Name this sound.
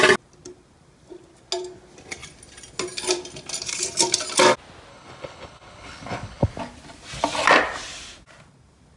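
water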